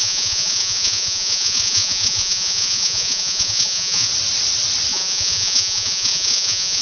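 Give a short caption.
Thin waterfall pouring over a rock bluff and splashing onto the rocks below: a steady, even hiss of falling water.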